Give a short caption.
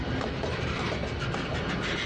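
Norfolk Southern freight train of covered hopper cars rolling past close by, steel wheels clacking steadily over rail joints.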